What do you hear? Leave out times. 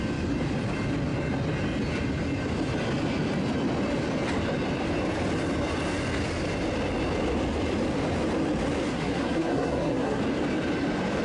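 Freight train cars rolling steadily past at close range: continuous rumble and clatter of wheels on the rails, with faint steady high tones above it.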